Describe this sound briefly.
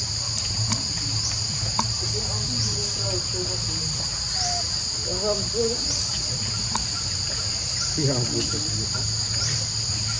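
Steady, high-pitched chorus of insects droning without a break, with faint ticks at regular intervals.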